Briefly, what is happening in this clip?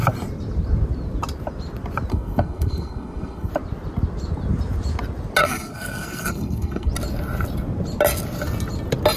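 Kitchen knife slicing onions on a wooden cutting board.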